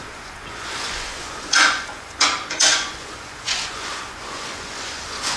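A few sharp, light metallic clicks and knocks from a rear brake caliper being handled and seated over new brake pads on its carrier: about four clicks, starting about one and a half seconds in.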